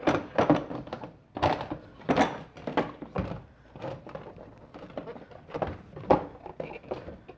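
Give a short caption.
Nissan Versa's plastic air filter box being lifted and worked out of the engine bay: irregular hollow plastic knocks, clunks and scrapes as it is pried from its mounts.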